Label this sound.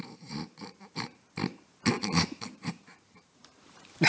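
snoring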